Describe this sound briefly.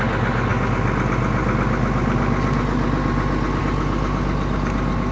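Excavator's diesel engine running steadily.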